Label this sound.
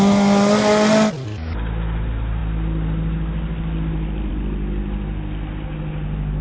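jeep engine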